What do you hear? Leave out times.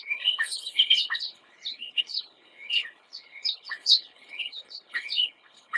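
Many short, high-pitched chirping calls overlapping throughout.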